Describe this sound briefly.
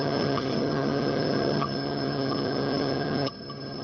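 A vacuum running steadily, used to hoover bees out of a ceiling cavity.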